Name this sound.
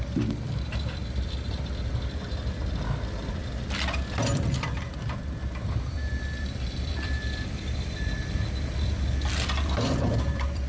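pile driver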